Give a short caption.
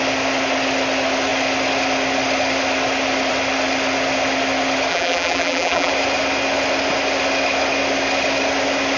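Electric hand blender with a chopper-bowl attachment running steadily, puréeing tofu with water.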